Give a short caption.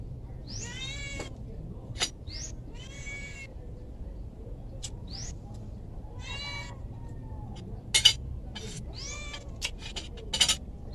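A cat meowing repeatedly, about five drawn-out meows with short rising chirps between them. Interspersed are a few sharp clinks.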